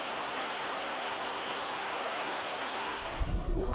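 Mountain stream running over rocks: a steady rushing of water. Near the end it gives way to a low rumble and a voice.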